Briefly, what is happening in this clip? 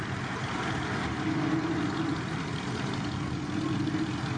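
Classic car engines running with road noise. One engine rises in pitch as the car accelerates.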